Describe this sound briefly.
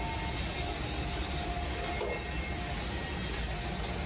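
Automatic two-head drilling and threaded-insert machine running, its electric drill motors humming steadily.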